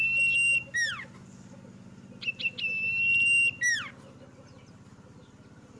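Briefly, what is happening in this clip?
Common iora (cipoh) singing one clear whistled phrase over and over: a few short notes, a long steady whistle.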